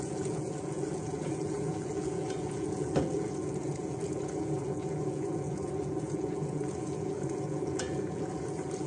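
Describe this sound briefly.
Chicken and vegetables sizzling in a deep frying pan while a wooden spatula stirs and scrapes through them, with a few sharp knocks of the spatula on the pan, over a steady hum.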